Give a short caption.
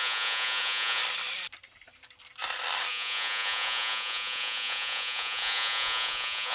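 Table saw running and cutting wood: the steady whine of the motor and blade under the hiss of the cut.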